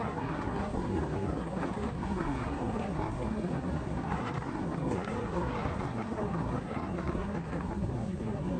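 Wind blowing hard across the microphone over the steady running noise of a moving passenger train's wheels on the track, heard from a coach door or window.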